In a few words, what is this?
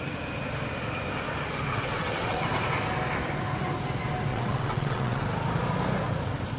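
vehicle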